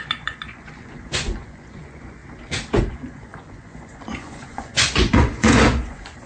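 Kitchen handling sounds as cream is poured from a plastic measuring jug into a stainless steel saucepan: a few light clicks and knocks, the loudest near the end.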